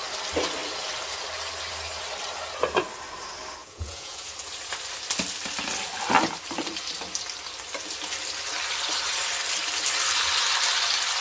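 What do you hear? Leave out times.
Marinated chicken pieces sizzling as they fry in oil in a pan, with a spatula scraping and knocking against the pan now and then.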